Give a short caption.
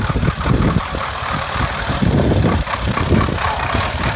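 GAZ-66 truck's engine revving in repeated surges as its arch tyres spin and churn in deep mud, the truck working to climb out of a rut.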